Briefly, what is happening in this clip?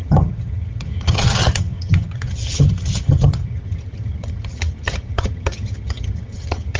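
Rustling and handling of paper reading cards.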